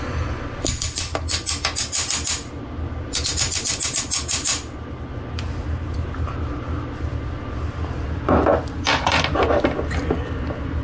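Spice jar shaken over a plastic mixing bowl: two runs of quick rattling clicks, about six a second, each lasting a second or so. A few louder clicks and knocks follow about eight and a half seconds in.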